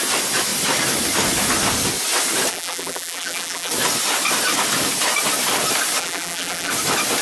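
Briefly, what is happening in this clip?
Steam locomotive running, heard from inside its cab.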